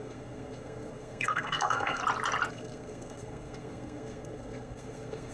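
A brief burst of watery swishing and light clinking about one and a half seconds in, lasting about a second: a paintbrush being rinsed in a jar of water between colours.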